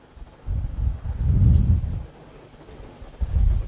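Muffled low rumbles of air buffeting the microphone, two long ones about two seconds apart, with no speech.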